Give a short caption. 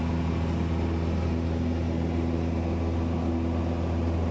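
Light aircraft's piston engine and propeller at full takeoff power through the takeoff roll and climb, heard inside the cabin as a loud, steady drone.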